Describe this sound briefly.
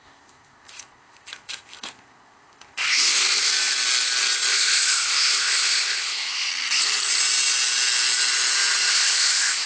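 A few light clicks.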